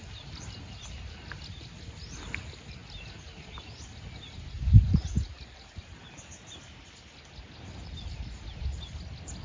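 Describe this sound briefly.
Outdoor lakeside ambience: small birds chirping and twittering over intermittent low rumbles and thumps.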